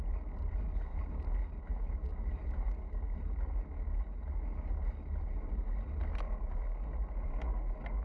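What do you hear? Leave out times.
Heavy wind buffeting on the microphone of a handlebar-mounted camera as a road bicycle rolls at speed, a steady deep rumble with road and tyre noise.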